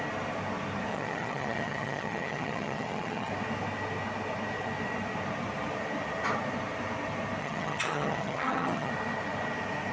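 Steady machinery drone with a thin high whine running through it. About two-thirds in comes a light metal clink, then two louder metal clanks close together as connecting-rod caps and tools are handled under the engine block.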